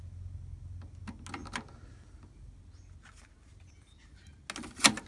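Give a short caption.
Plastic clicks and clacks of a Luxman K-111 cassette deck being loaded: small clicks throughout.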